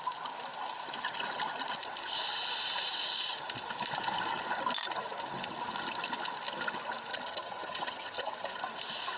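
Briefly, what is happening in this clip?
Underwater sound through an action-camera housing: a scuba diver's regulator breathing.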